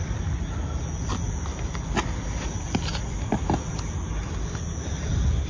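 Night field ambience: a steady high insect trill over a low rumble, with a few soft footsteps and scuffs as dancers move on the ground.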